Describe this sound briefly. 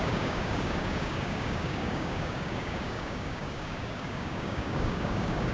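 Ocean surf washing over the foot of a rock ledge: a steady rushing wash of water with no distinct breaks.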